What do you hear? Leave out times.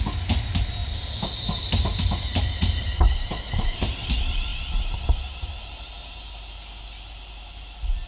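Class 350 Desiro electric multiple unit running past close by.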